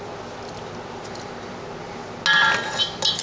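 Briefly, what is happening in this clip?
Wooden chopsticks and a wooden spatula scraping a nonstick frying pan and knocking against a stainless steel pot, in scattered clicks and scrapes as sticky caramel sauce is scraped into the pot.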